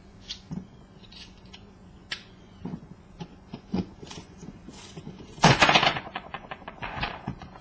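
A screwdriver prying and scraping at the plastic bobbin of a copper-wound coil: scattered sharp clicks and knocks, then a loud burst of rapid scraping clicks about five and a half seconds in, followed by a run of quicker ticks.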